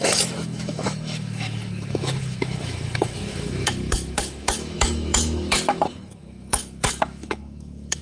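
Hand hammer tapping metal at a bull's hoof during shoeing: sharp, ringing taps, a few at first, then a quick run of about three a second from about three and a half seconds in, then slower, spaced taps.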